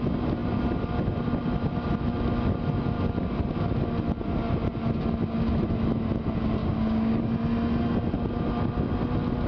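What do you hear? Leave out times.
A sportbike engine running at speed, heard from on board, with wind rush.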